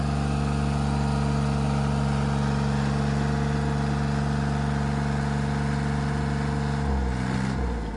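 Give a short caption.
Diesel tractor engine straining under full load in a tractor tug-of-war.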